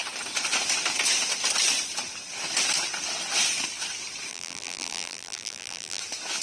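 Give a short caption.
Dry vines, leaves and old chain-link mesh rustling and crackling as they are torn by hand from a tree trunk, with a few sharp snaps along the way.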